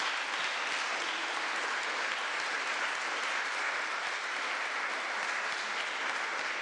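Audience applauding: a steady mass of clapping from a seated crowd.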